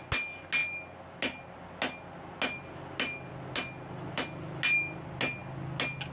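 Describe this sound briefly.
Hand hammer striking red-hot leaf-spring steel on an anvil, forging it out.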